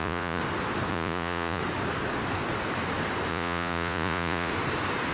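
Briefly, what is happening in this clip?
Steady rush of a mountain stream cascading over a small waterfall and rocks.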